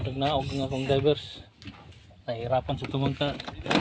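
A man talking, with a short spoken 'oh, okay' near the end; only speech is heard.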